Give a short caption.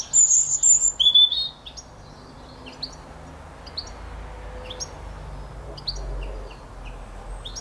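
Songbirds singing outdoors in about four bursts of quick, high chirps and trills, over a low steady background rumble.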